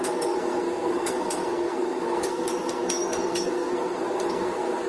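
Light hammer blows on a glowing 1 cm round steel bar on an anvil, about a dozen in uneven groups of two to four, each with a short high ring. Under them runs the forge's loud, steady rushing noise.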